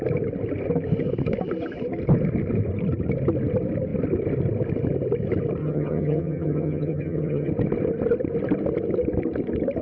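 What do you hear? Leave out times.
Underwater sound on a scuba dive: a steady low rumble of water and bubbles.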